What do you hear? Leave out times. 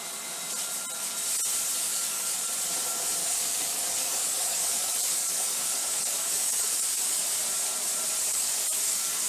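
Dyson Cinetic Big Ball Animal Pro canister vacuum running, a steady high whine with a rushing hiss of suction as its floor head passes over a hard tile floor picking up debris.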